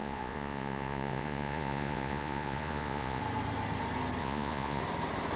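Engine of a yellow postal bus approaching along the road, running steadily and growing slowly louder.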